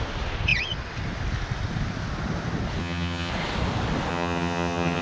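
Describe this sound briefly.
Ocean surf breaking on the beach, a steady rushing that swells and eases, with wind buffeting the microphone.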